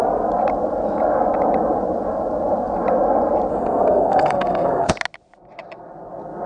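Steady rushing noise on the camera's microphone, with scattered small clicks as camouflage netting brushes and knocks against it. A little over four and a half seconds in there is one sharp click, the sound drops out almost completely, and then it fades back up to the same steady noise.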